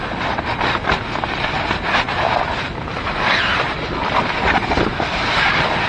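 Rustling and scraping of a foil-faced foam sleeping pad being pulled out of its nylon stuff sack and unrolled, in a quick run of short, irregular handling noises.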